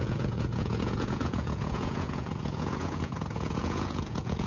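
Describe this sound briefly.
Race car engine running steadily at idle for a leak test, after a new O-ring was fitted to its leaking oil tank cap.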